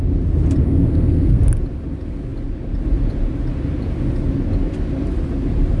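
Road noise inside a moving car's cabin on a rain-soaked road: a steady low rumble of the tyres and drivetrain, with two brief faint ticks about a half and one and a half seconds in.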